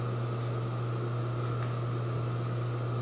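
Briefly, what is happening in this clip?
An RDO LC series induction melting system runs with a steady hum and a higher steady whine as it starts heating a crucible of copper.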